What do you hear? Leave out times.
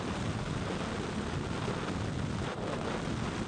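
Loud, continuous rush of wind over the microphone of a keychain camera mounted on a radio-controlled plane in flight, with the plane's electric motor and propeller mixed into the noise.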